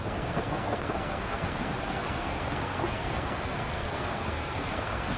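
Steady rushing beach ambience, an even noise of sea and wind without any distinct events.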